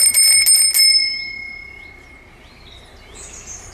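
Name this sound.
bicycle bell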